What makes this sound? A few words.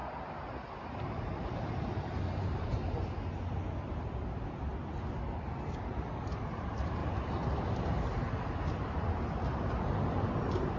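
traffic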